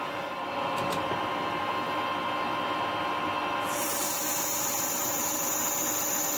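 Harrison 140 metal lathe running under a turning cut, a steady machine whine with the tool cutting into the spinning workpiece. A brighter high hiss joins about three and a half seconds in and stops shortly before the end.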